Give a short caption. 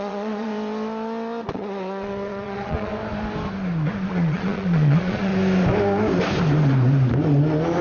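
Hillclimb race car engines revving hard and shifting as the cars pass, the pitch climbing and dropping again and again.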